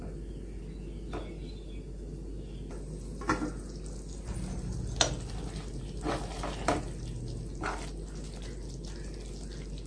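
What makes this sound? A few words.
cookware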